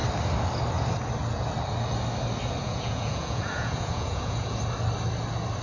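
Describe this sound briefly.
Outdoor ambience: a steady high insect drone with a few short bird calls, over a low steady rumble.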